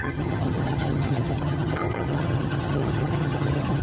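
Hydraulic press motor running with a steady low hum, while a steel truck rim plate clanks against the press bed with a ringing metallic knock near the start and again about two seconds in.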